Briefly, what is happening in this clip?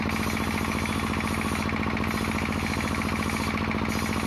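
Table-mounted circular saw ripping waru wood into boards, running steadily with a loud, rattling, constant noise.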